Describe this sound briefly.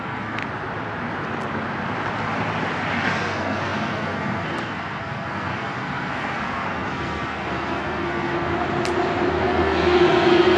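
A passing vehicle.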